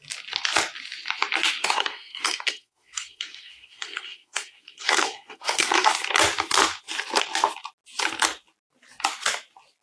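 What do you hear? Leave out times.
A large folded paper instruction leaflet being unfolded and opened out by hand, crinkling and rustling in several bursts with short pauses between.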